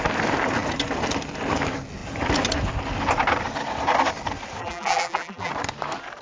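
Mountain bikes riding over a loose dirt trail: tyres rolling and crunching on dirt with a rattle of chains and parts, and several sharp knocks through the middle as the bikes hit bumps and land.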